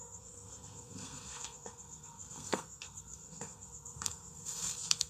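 A cricket trilling steadily in a high, evenly pulsing tone, with a few light knocks and a brief rustle as someone moves about.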